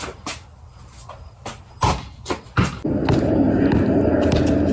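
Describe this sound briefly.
A basketball being dribbled on the driveway.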